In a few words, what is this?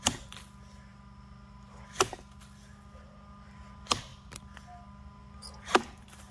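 axe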